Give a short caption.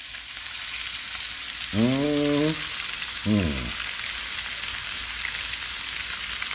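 Seasoned crappie fillets frying in melted butter in a hot cast iron skillet.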